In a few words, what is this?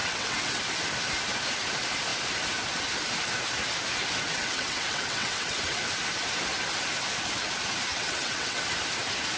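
power loom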